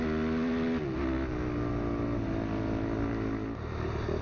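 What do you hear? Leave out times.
ATV engine running under way, its revs rising and falling over and over as the quad is ridden, over a steady rushing noise.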